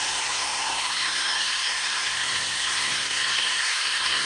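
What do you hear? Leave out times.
Small high-speed rotary power tool running steadily on rusty steel, a dense whirring with a thin whine, while rust is taken off the pistol.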